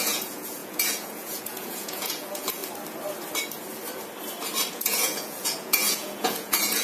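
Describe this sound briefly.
Metal spatula scraping and clinking against a metal kadhai in repeated, irregular strokes as thin vermicelli is stirred and roasted in a little ghee.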